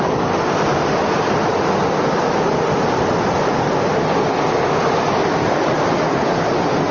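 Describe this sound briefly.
Steady rush of a small waterfall and white-water cascade pouring into a mountain-stream pool.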